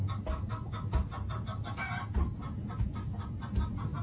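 Fufu being pounded in a mortar with a long wooden pestle: heavy dull thuds about once a second, with a quick run of short, wet clucking sounds between them.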